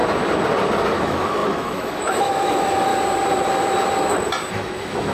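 Farbal FM5D film-wrapping machine running: a steady mechanical rumble of its conveyor and drives. A motor whine comes in a little before halfway and cuts off with a click about two-thirds through.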